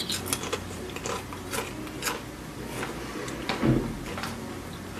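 A potato chip being bitten and chewed: a run of faint, dry crunches. A short low sound comes about four seconds in.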